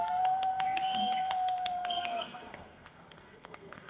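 Paintball markers firing in rapid, irregular pops. Over them, long drawn-out shouts are held for about two and a half seconds, then the shouting stops and the popping carries on more quietly.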